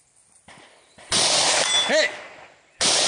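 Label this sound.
gunshot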